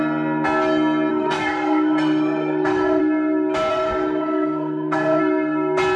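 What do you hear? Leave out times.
Full peal of swinging church bells heard from inside the belfry.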